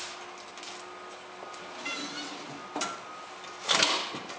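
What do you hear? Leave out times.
Compac C3 tray lidding machine being worked by hand: its tray carriage sliding in and out and its sealing handle being brought down and lifted. The result is a run of clicks and metallic knocks.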